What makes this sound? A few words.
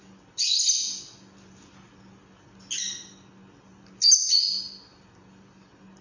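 parrot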